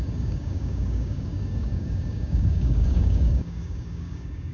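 Low, loud rumble of a moving vehicle heard from inside its cabin. It drops abruptly to a quieter, steadier hum about three and a half seconds in.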